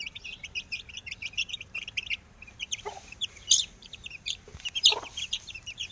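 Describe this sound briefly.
Month-old Aseel chicks peeping in a rapid, continuous string of short high peeps.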